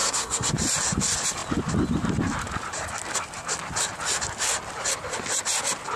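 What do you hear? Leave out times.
A dog panting close by, over many light crunching steps on dry ground and brush.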